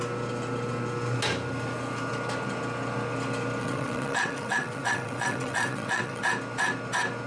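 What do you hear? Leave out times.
Metal lathe running while a cutting tool skims a Harley-Davidson panhead rear brake drum.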